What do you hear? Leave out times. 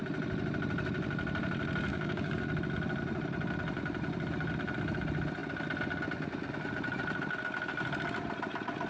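Several two-wheel walking tractors with single-cylinder diesel engines chugging steadily as they pull loaded trailers past.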